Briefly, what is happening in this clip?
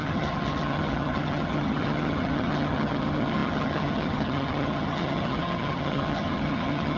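Motorcycle engine running steadily while the bike is under way, mixed with road and wind noise.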